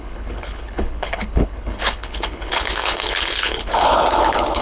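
Foil Pokémon booster pack wrapper crinkling and tearing as it is handled and opened, starting about two seconds in after a few faint clicks.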